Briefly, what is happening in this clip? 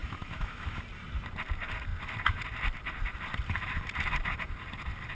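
Mountain bike riding fast over a dirt singletrack: steady tyre noise on the dirt, with the bike rattling and knocking over bumps and roots.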